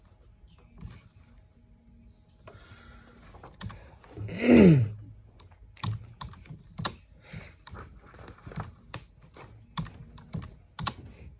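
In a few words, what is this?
clicking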